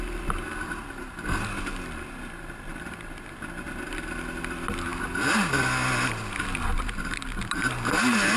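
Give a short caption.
Quad (ATV) engine under way, its pitch rising and falling as it revs.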